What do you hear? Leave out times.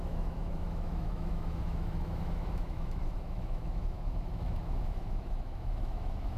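The 350 cubic inch V8 of a 1947 Chevrolet 3100 pickup running steadily under way, heard from inside the cab along with road noise.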